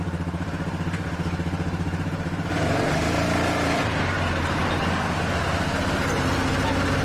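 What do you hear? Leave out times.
2002 Yamaha Grizzly 660's single-cylinder four-stroke engine idling.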